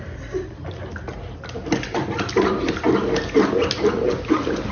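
A puppy splashing in its water bowl, pawing at the water with its front feet and dipping its muzzle in. The splashes are sparse at first and come in a quick irregular run from about two seconds in.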